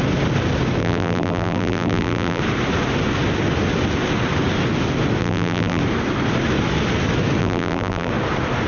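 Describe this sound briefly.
Outboard motor on an aluminium boat running steadily at speed, with water rushing past the hull.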